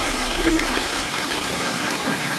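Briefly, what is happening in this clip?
Fish curry simmering in a pan, a steady wet hiss.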